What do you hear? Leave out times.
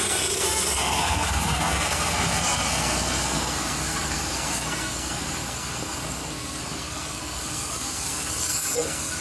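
Bus diesel engines.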